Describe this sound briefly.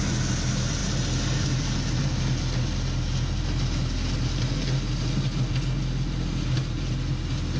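Kubota B2601 compact tractor's three-cylinder diesel engine running steadily under throttle as it drives over loose gravel.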